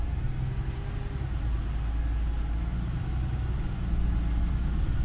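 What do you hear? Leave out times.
Volvo MCV Evora single-deck bus heard from inside the cabin near the rear.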